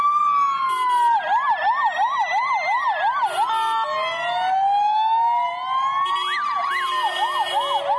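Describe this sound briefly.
Emergency vehicle siren passing close.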